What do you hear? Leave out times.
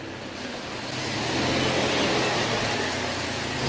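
Small hatchback car driving off along a gravel road.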